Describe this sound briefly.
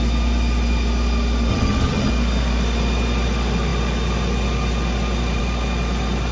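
Multiquip Whisperwatt DCA-40SSKU diesel generator running steadily at its governed 1800 rpm, its Kubota V3300 four-cylinder diesel making a deep, constant hum with steady higher tones over it.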